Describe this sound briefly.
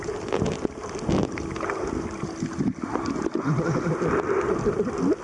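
Muffled underwater sound picked up by a submerged camera: water moving and bubbling around it, with a pulsing low hum and scattered soft knocks.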